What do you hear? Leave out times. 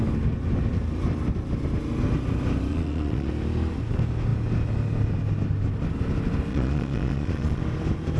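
Onboard sound of a Yamaha motorcycle being ridden: its engine note rises and falls again and again as the rider rolls on and off the throttle, over steady wind noise on the microphone.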